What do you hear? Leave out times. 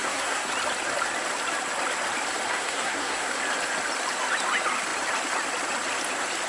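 Water of a shallow, rocky stream running over stones and pebbles, a steady, even rush.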